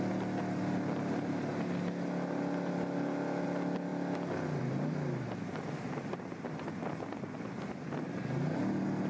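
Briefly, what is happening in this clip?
Aluminium Cobra roadster's V8 engine under way on the freeway, heard from the open cockpit over a rush of wind and road noise.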